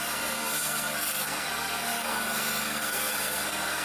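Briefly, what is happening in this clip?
Sandpaper rubbing against a wooden workpiece spinning on a 350 W mini wood lathe.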